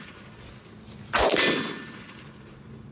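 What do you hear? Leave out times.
Scoped rifle fired in slow, steady aimed shots.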